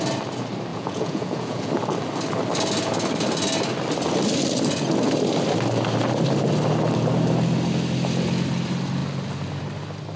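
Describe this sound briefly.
Toyota Tacoma pickup driving past on a loose gravel track: the engine runs while the tyres crunch and scatter gravel in sharp crackles.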